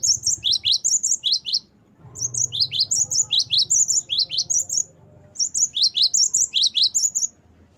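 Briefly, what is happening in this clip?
Great tit singing: phrase after phrase of rapid, high, down-slurred notes repeated in quick series.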